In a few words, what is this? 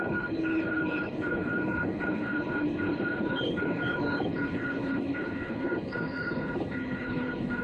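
train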